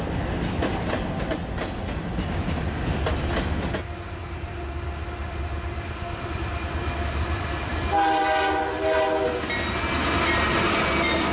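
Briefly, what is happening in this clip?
Train passing close by, its wheels clattering and clicking over the rails.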